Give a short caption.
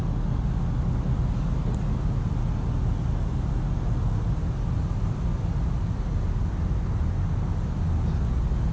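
Road traffic.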